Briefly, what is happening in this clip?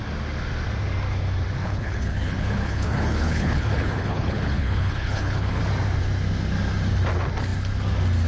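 Quad bike (ATV) engine running steadily under way, with a few short knocks.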